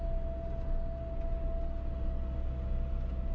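John Deere 6230 tractor's diesel engine running steadily under load, pulling a subsoiler, heard from inside the cab. A steady high whine sits over the low engine drone.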